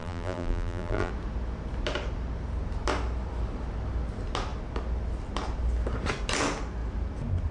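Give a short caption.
Scattered short taps and scrapes, about ten of them.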